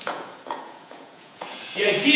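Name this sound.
SCBA breathing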